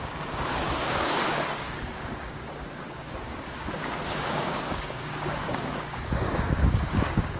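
Small waves breaking and washing up a sandy beach, the surf swelling twice, with wind buffeting the microphone as a gusty low rumble near the end.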